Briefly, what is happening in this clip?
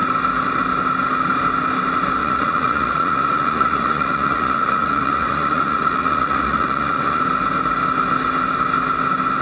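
Aero L-29 Delfin's single turbojet engine at takeoff power, heard from inside the cockpit, as the jet trainer runs down the runway, lifts off and climbs. A steady high whine throughout.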